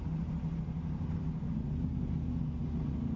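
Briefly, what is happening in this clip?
Ford 447 cubic-inch Windsor small-block V8 with eight individual throttle bodies, heard from inside the car's cabin while accelerating through the gears.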